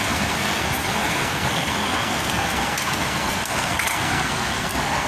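A steady rushing noise, with a few faint clicks about one, three and four seconds in.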